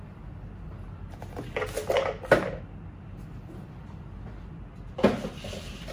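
Handling noise from display products being picked up and put down on shelves and a table. A short rustle and clatter ends in a sharp knock about two seconds in, and a second knock comes about five seconds in.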